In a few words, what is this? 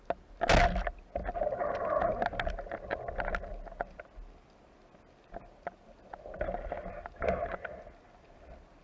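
speargun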